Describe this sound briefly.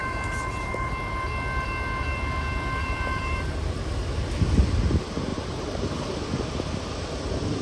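Freight locomotive horn sounding the grade-crossing signal: long, long, short, long, the last blast held as the locomotive reaches the crossing. Under it the train's rumble grows steadily louder as it approaches.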